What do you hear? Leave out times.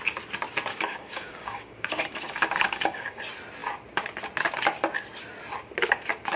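Metal spoon beating a thick flour batter in a stainless steel bowl.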